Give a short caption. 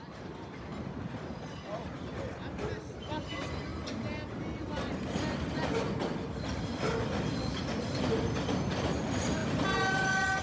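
New York City subway trains rolling through an elevated terminal, with a steady rumble and clatter of wheels on the rails.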